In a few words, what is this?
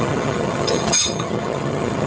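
vise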